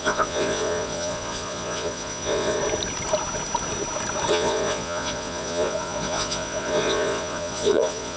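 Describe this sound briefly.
Water moving around a camera held underwater: muffled, irregular sloshing and gurgling with scattered faint clicks. There are two sharper knocks.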